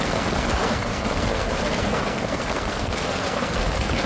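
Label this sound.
rain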